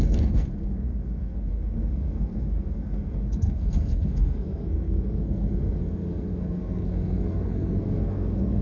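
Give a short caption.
Steady low rumble of a car driving along an open road: engine and tyre noise heard from inside the vehicle.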